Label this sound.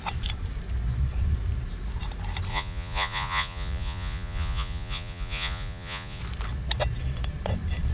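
fish scaling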